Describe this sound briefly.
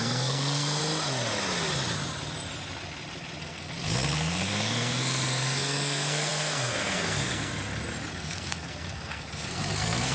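UAZ off-roader's BMW 2.4-litre straight-six turbo-diesel revving up and easing off several times, its pitch climbing and dropping with each push of the throttle as it crawls through undergrowth.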